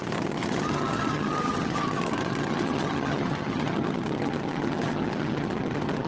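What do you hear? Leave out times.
Loud, continuous barrage of aerial fireworks: countless bangs and crackles run together into a steady din.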